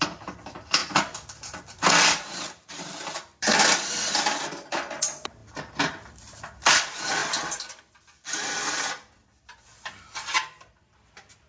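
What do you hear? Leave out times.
Cordless power driver spinning 10 mm bolts out of a car's underbody heat shield, running in many short bursts with pauses between them.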